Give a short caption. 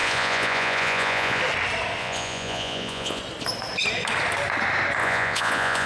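Table tennis rally.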